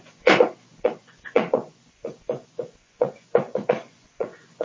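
Dry-erase marker writing on a whiteboard: a quick, irregular run of short, quiet scratching strokes, about fifteen in all, as letters are drawn.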